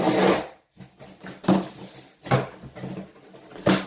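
Clear packing tape being ripped off the top of a cardboard shipping box: one long tearing rip at the start, then three short, sharp tugs about a second apart.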